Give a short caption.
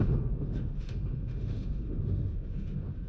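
Rain on a GoPro's waterproof housing: a dense, muffled low rumble with many scattered sharp taps of drops hitting the case.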